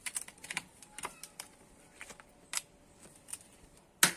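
Irregular clicks and taps of a knife and crab shell pieces on a wooden chopping block as crab is cut and cleaned, with one sharp, loud knock about four seconds in.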